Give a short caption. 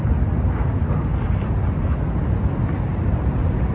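Steady low outdoor rumble, with a few faint scuffs now and then.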